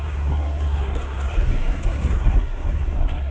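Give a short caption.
A bus jolting along a very bumpy dirt road: a heavy low rumble of engine and road noise that swells and eases, with knocks and rattles from the bodywork over the bumps.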